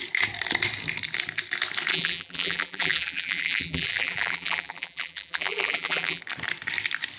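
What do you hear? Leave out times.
Clear plastic film being peeled and torn off the screw lid of a plastic pickle jar to unseal it, crinkling in long stretches.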